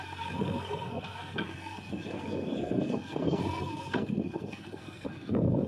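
Diesel engine of a JCB 3DX backhoe loader running and working the hydraulics as the backhoe bucket dumps soil into a tractor trolley and the arm swings back. The engine note rises and falls, with a louder surge near the end.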